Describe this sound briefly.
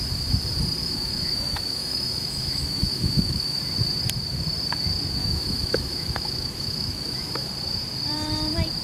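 Insects trilling steadily on one high pitch, unbroken throughout.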